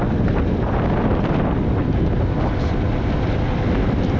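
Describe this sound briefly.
Heavy wind buffeting the microphone: a loud, steady, low rumbling rush with no break.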